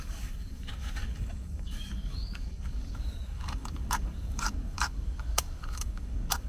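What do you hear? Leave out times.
Dry twigs and forest litter crunching and snapping as they are handled, in scattered sharp cracks with about a dozen louder snaps, over a low steady rumble.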